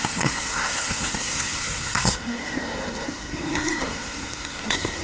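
Boiled atta noodles frying in a black iron kadai as they are tipped in and stirred with a steel spatula: a steady sizzle, with sharp metal clinks of the spatula against the pan three times, the loudest near the end.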